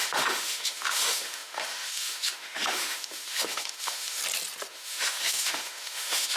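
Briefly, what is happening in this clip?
Short squelching squirts from a squeeze bottle laying a bead of blue gel onto a lump of wet mud.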